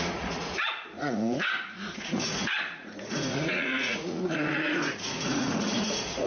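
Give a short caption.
Eight-week-old Rottweiler puppies play-fighting, with wavering growls and several sharp yips and barks.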